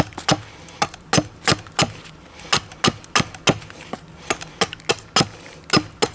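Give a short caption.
Cold Steel Viking battle axe, held short near the head, making quick light chops into wood.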